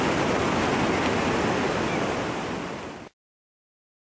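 Steady outdoor rushing noise that fades out over about three seconds and then cuts to silence.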